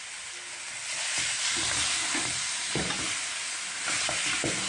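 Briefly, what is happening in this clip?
Lamb pieces frying and sizzling in oil and spice masala in an aluminium pot, stirred with a metal spoon that scrapes and clinks against the pot many times.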